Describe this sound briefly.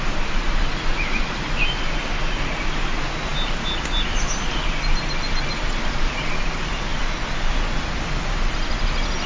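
Steady outdoor background noise with a low rumble, and scattered faint bird chirps throughout.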